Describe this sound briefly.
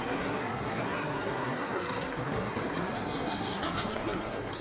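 Running water.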